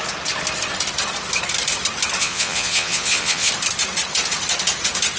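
Automatic chain link fence machine running: a steady low hum with a quick, irregular run of light clicks from its moving parts.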